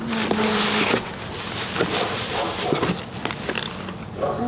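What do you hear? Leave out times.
Packaged snacks and food items rustling, scraping and knocking against each other and the cardboard as a box is rummaged through by hand.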